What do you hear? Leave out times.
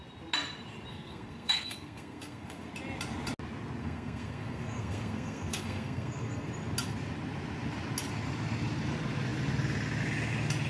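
Hammer blows on steel at the bucket pin joint of a CAT backhoe loader during bucket bushing work.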